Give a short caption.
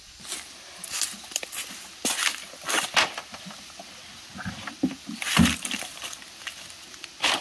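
Handling noises: footsteps on a dry path and a plastic bucket knocked about and set down.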